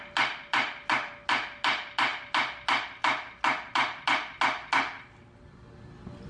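Hand hammer striking the transmission case in steady, even blows, about three a second, each with a short metallic ring, to knock the transmission loose from the engine. The blows stop about five seconds in.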